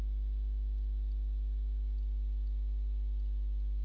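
Steady low mains hum with a stack of evenly spaced overtones.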